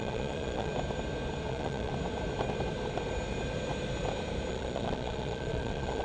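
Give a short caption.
Gas turbine engine of a catamaran race boat running steadily under way.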